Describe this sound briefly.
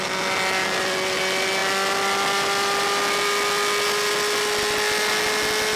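Motorcycle engine pulling under throttle with wind rushing over the microphone.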